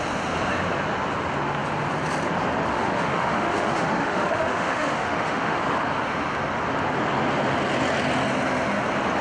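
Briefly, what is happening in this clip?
Busy city-street traffic: cars and trucks running and passing, with a steady engine hum.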